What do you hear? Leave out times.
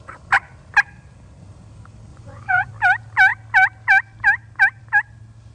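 Wild turkey calling.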